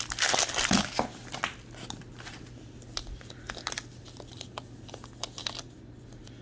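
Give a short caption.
Thin plastic wrapper crinkling and tearing as it is pulled off a plastic Poké Ball toy.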